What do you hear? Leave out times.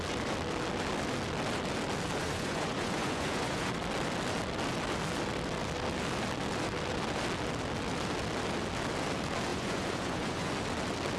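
Loud steady rush from an FMS foam RC airplane's onboard camera: propeller and motor noise mixed with wind buffeting the microphone as the plane runs at high speed.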